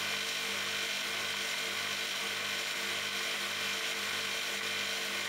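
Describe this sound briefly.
Bosch Logixx WAS32461GB front-loading washing machine running, its drum turning slowly with wet pillows and water still inside, and a steady low mechanical hum.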